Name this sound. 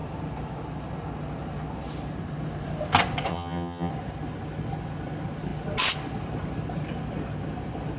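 truck engine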